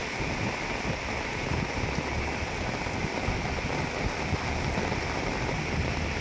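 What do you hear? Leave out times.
Heavy rain pouring steadily onto a paved road, with runoff water flowing along the roadside into a culvert drain, and wind rumbling on the microphone.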